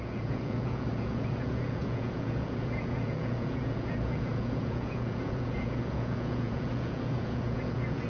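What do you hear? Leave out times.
A steady low hum and rumble.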